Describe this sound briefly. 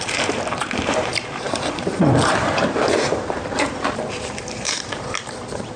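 Close-miked biting and chewing of crispy deep-fried red tilapia rolled with greens, the fried crust crackling in many sharp crunches.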